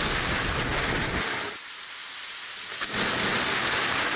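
Thunderstorm: thunder rumbling over heavy rain. The rumble drops away about one and a half seconds in, and a loud rain hiss returns after about three seconds.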